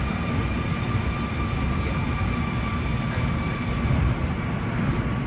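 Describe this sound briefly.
Osaka Monorail train running along its elevated beam, heard from inside the car.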